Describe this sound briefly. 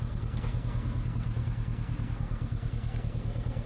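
Honda CB500X's 471 cc parallel-twin engine running as the motorcycle rides at low city speed.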